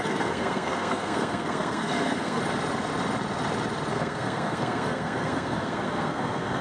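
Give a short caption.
Police helicopter circling overhead, its rotor and engine noise steady throughout.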